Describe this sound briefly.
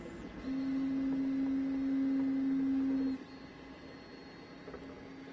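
Creality CR-X 3D printer running a print job, its stepper motors singing pitched tones as the print head moves. In the first part the tones are short and change quickly.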